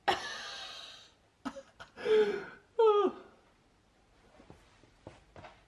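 A man sighs heavily, then gives two short strained grunts that fall in pitch, with a few light clicks between and after them, as he works at tightening loose exhaust bolts.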